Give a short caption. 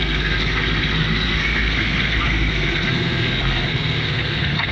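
Car engine and road noise heard from inside the cabin while driving, steady throughout.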